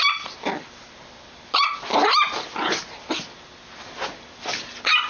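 Chihuahua puppy barking in short, high yips: one just after the start, two close together about two seconds in, and another near the end. They are play barks, given between play bows while she romps.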